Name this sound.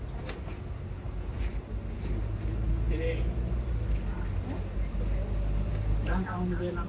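bus engine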